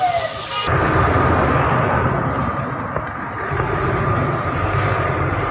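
Vehicle siren sounding in quick falling sweeps, about two a second, cut off about half a second in. A steady outdoor rumble and hiss of vehicles follows.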